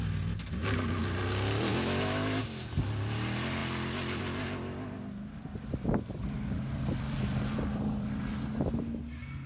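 Comp safari off-road race vehicles' engines revving hard, pitch rising and falling as they accelerate across rough ground, with a few sharp knocks about five and a half and eight and a half seconds in.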